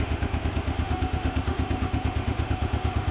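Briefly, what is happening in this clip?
John Deere tractor engine running with a steady, even chugging beat while towing another tractor.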